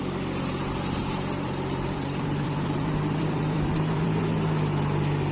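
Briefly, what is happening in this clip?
New Holland four-wheel-drive tractor's diesel engine running steadily at low revs.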